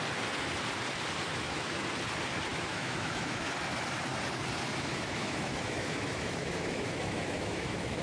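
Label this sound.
waterfall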